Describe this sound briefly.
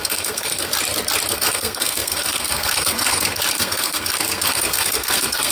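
Leather sole stitching machine running.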